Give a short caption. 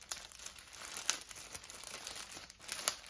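Clear plastic garment bags crinkling and rustling as hands handle and open them, along with the rustle of the cotton clothing inside. The sound comes in irregular bursts with a few brief pauses.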